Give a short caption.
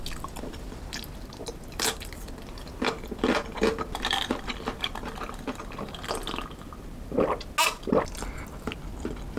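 Chopsticks clinking and scraping against ceramic bowls and dishes, with some chewing, as food is eaten.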